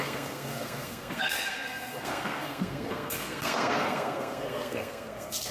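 A pitched softball landing with a single thud about three seconds in, with faint voices echoing in a large hall.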